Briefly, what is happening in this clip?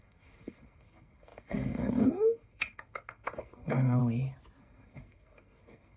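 Two short wordless vocal sounds from a woman.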